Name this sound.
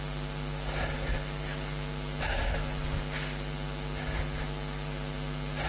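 breathing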